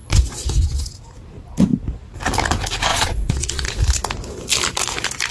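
Trading card pack wrapper being torn open and crinkled by hand, a crackly tearing that starts about two seconds in, after a single soft tap.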